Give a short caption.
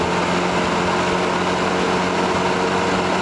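1985 Jeep CJ7 engine on a Weber carburettor idling rough with a miss.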